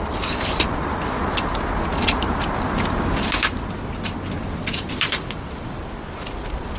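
Giottos tripod being folded up: leg sections sliding and rubbing, with sharp clicks in quick pairs as the leg locks snap, about three seconds in and again about four and a half seconds in.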